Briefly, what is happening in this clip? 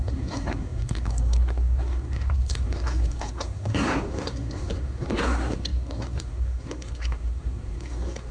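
Close-miked chewing and biting of a mouthful of rice and fish in green chilli sambal eaten by hand, with many short crisp crunches and clicks.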